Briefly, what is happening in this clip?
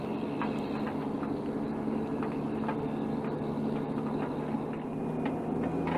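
Engine running steadily, most likely an aircraft tow tractor: an even hum with a few held low tones.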